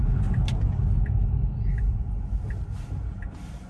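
Tesla turn-signal indicator ticking steadily, about once every 0.7 s, over low cabin road rumble that fades as the car slows almost to a stop.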